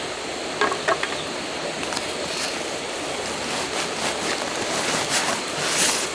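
Clothes and a canvas backpack being handled: fabric rustling as a denim jacket is stuffed into the pack, with two sharp clicks about a second in, and the crinkle of a paper bag being pulled out near the end.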